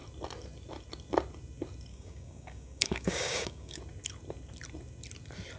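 Close-miked mouth sounds of a person eating chicken and rice: chewing with scattered sharp wet clicks and smacks, a brief hiss about two and a half seconds in, and a fainter one near the end.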